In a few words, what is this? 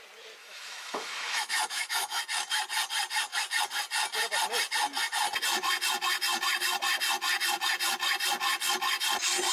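rasping strokes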